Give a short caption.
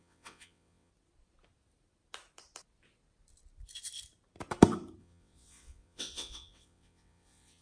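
Small plastic containers and lids being handled and opened by hand: a scattered series of sharp plastic clicks, knocks and short rustles.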